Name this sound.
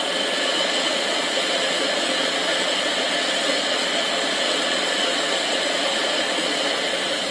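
steam locomotive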